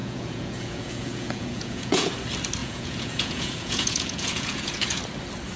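A sharp metal clank about one and a half seconds in, followed by light rattling and clicking of a wire shopping cart being handled, over a steady low hum.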